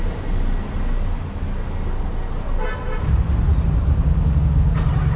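Road traffic: a short horn toot about two and a half seconds in, then the steady low rumble of a bus engine.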